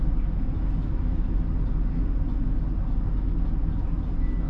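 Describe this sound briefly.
Siemens Combino tram running, heard from the driver's cab: a steady low rumble of motors and wheels on the rails.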